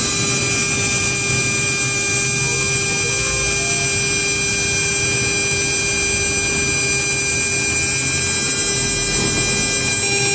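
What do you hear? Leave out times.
A micro CNC mill's spindle runs steadily while a small end mill cuts aluminium, giving a whine of several steady tones over the cutting noise.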